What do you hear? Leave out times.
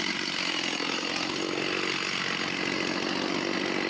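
Stihl chainsaw running.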